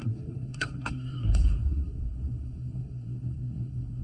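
A few sharp plastic clicks, about three within the first two seconds, from a hand working the switches of a car's overhead light console, with a soft low thump near the last click. A steady low hum from the car runs underneath.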